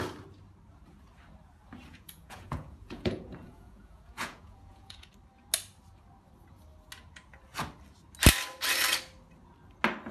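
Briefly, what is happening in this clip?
Ratchet wrench undoing the oil pan bolts of a Hyundai Accent 1.5 16-valve engine, in about five short bursts of ratcheting between scattered metal clicks and taps of bolts and tools.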